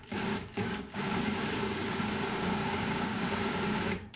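Electric food processor running, its blade chopping horseradish root and water into a coarse paste. The motor cuts out briefly three times in the first second or so, then runs steadily and stops about four seconds in.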